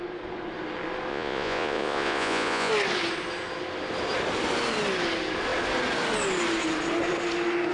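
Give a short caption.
Porsche 911 GT3 Cup (992) race cars' flat-six engines at speed, passing by one after another. The engine note of each of three cars drops in pitch as it goes past.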